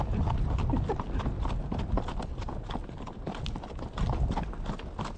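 Hooves of saddle horses and a pack mule clip-clopping on a hard dirt-and-gravel road, many overlapping footfalls in an uneven patter.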